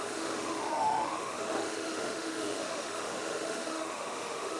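Handheld electric mixer running steadily, its beaters whirring through a thick cream cheese and peanut butter mixture in a small bowl. The motor's whine dips in pitch briefly about a second in.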